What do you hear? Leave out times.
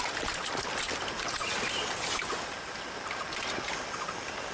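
Battle gunfire: volleys of rifle and machine-gun shots in quick clusters.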